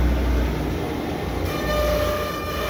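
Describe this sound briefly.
CNC router working.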